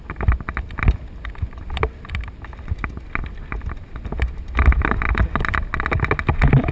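Scattered clicks and knocks as a mountain bike is handled and picked up off a gravel trail. About four and a half seconds in, a dense, loud rattle starts as the bike rolls down the rough gravel, with a heavy knock near the end.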